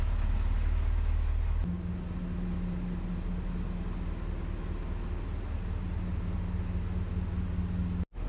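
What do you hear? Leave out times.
Isuzu medium-duty truck's diesel engine running steadily as the truck creeps forward.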